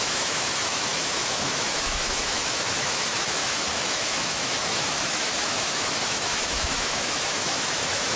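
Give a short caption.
Steady rush of water from a tall mountain waterfall heard close up.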